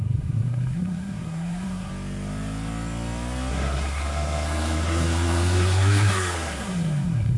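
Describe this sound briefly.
Yamaha YZF-R3's 321 cc parallel-twin engine revved at a standstill through an Akrapovic carbon slip-on exhaust.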